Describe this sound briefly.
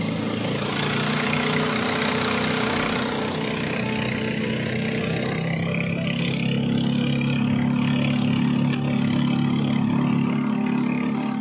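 Small boat engine running steadily under way.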